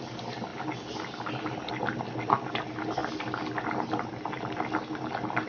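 Coconut milk boiling in a stainless steel pot with fish and pechay leaves in it: a steady bubbling with many small pops.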